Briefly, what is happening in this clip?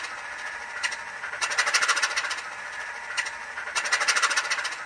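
DCC sound decoder in an N gauge Farish Class 25 model playing a diesel engine start-up sequence through its tiny speaker, thin and tinny with almost no bass.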